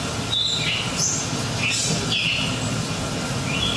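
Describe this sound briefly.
Forest-ambience soundscape.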